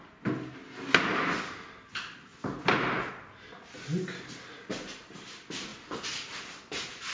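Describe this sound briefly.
Wooden tabletop sections of an IKEA extendable kitchen table being handled: sliding scrapes and a string of irregular knocks and thuds of wood on wood as the extension leaf is unfolded and the table halves are pushed together.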